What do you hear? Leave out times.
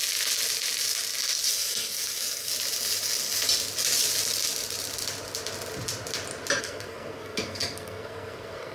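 Chicken pieces sizzling as they brown in hot fat in a pot, with small clicks of metal tongs.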